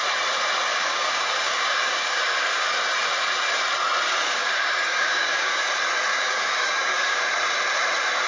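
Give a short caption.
Gas torch flame hissing steadily as it heats the copper sweat joints of a zone valve for soldering.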